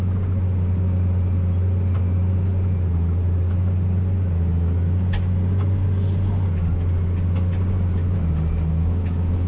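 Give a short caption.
Tractor engine running steadily under load while pulling a speed disc, heard from inside the cab.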